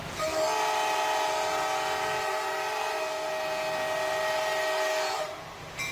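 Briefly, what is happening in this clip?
Nathan K5LA five-chime air horn on an EMD FL9 diesel locomotive, heard from inside the cab, blowing for grade crossings.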